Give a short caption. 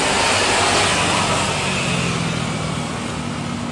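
A Boeing 737-800's jet engines at low taxi power.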